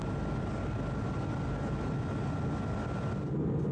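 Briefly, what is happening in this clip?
Steady cabin noise of an Airbus A220-300 in flight: the drone of its Pratt & Whitney geared turbofans and the rush of air, with a faint steady whine.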